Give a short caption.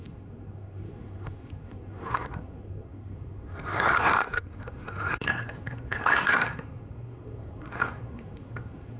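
Hard plastic toy fruit and vegetable pieces handled in the hands: scattered clicks, knocks and scraping of plastic on plastic.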